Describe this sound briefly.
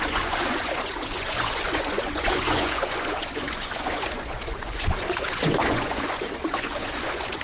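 Tandem canoe being paddled: paddles repeatedly dipping and pulling through the water with splashes, and water swishing along the hull as the boat glides.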